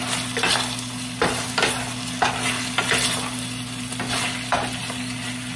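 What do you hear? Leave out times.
Cabbage and tofu sizzling in a nonstick frying pan as two wooden spatulas toss them.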